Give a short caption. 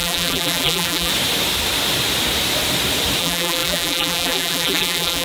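Waterfall pouring steadily: a constant, even rush of falling water that does not change.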